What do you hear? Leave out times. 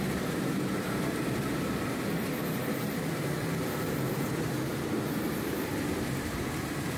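Märklin H0 model trains running on the layout.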